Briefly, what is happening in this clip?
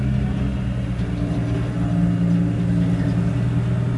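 New Holland tractor's diesel engine running steadily as it hauls a trailer through snow, a low even drone whose pitch shifts slightly now and then.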